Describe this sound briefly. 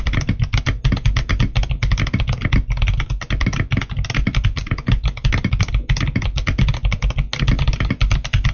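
Continuous fast typing on a stock Machenike K500F mechanical keyboard with translucent polycarbonate OEM-profile keycaps: a dense stream of key strokes.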